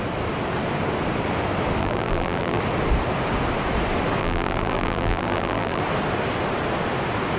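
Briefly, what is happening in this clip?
Steady wash of ocean surf, swelling and easing slowly.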